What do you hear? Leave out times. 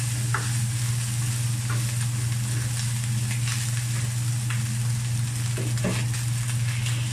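Ground pork with onion and garlic sizzling in a nonstick frying pan while a spatula stirs and scrapes it, with occasional sharp clicks of the spatula against the pan. A steady low hum runs underneath.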